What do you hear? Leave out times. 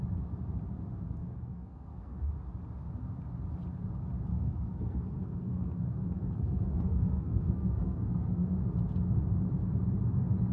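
Car driving on the road: a steady low road and engine rumble.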